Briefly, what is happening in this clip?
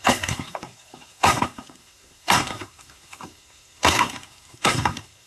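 Machete blade striking split bamboo.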